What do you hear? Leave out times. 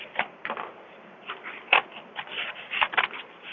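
Scissors cutting into an egg carton: a quiet run of irregular snips and crunches.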